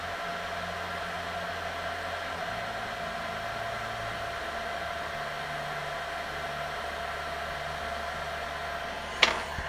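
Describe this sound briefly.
A small blower fan hissing steadily as workshop equipment runs during board rework.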